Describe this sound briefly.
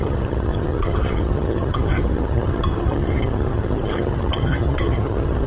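A steel spoon scraping and clinking against a ceramic plate as fried rice is scooped up.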